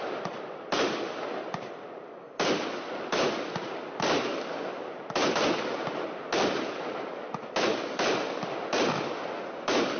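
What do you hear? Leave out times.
Lesli "The Undertaker" compound firework battery firing.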